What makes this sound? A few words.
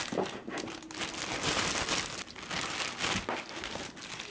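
eggshell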